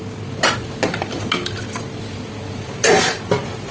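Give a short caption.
Scattered metallic clinks and taps of a stainless-steel cooking pot and lid.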